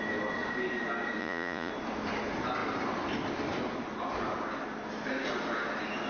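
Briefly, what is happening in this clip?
London Underground 1972 Stock deep-tube train at a station platform: a steady rumble of train and platform noise.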